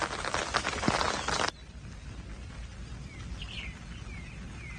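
Rain pattering on an umbrella and raincoat, which cuts off abruptly after about a second and a half. Then a quieter rainy outdoor background in which a bird gives a series of short falling chirps.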